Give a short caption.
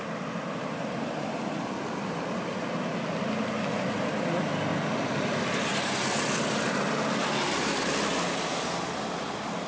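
A line of road vehicles, cars, pickup trucks and coach buses, driving past close by one after another. About five passes swell and fade in turn, over a steady traffic hum.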